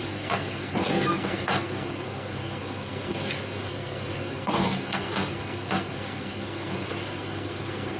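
A steel spoon stirring and tossing sabudana khichdi in a stainless-steel kadai, scraping and clinking against the pan at uneven intervals of about half a second to a second and a half, over a faint sizzle of the roasting mixture.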